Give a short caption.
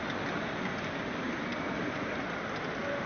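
Steady rolling clatter of a 5-inch gauge ride-on miniature train running on its track, heard from aboard the riding car, with a few faint clicks from the wheels over rail joints.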